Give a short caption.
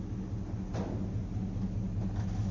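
Steady low drone of an idling vehicle engine, with a few faint knocks along the way.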